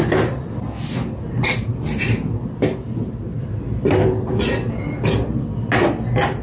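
A metal spoon stirring a dry, crumbly ragi flour mixture in a steel pan as it roasts, giving scattered scrapes and clinks of spoon on metal, about a dozen spread unevenly.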